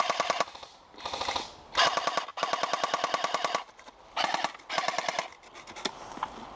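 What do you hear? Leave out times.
Airsoft machine gun firing full-auto in about a dozen short, rapid bursts with brief pauses between them.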